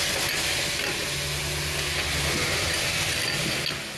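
A few light metal clicks as an aluminium wheel spacer is handled against the rear hub and slid over the wheel studs, over a steady hiss of background noise.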